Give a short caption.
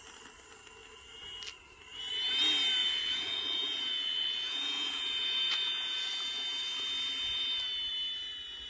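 80mm electric ducted fan of a Freewing Avanti S RC jet whining as it taxis.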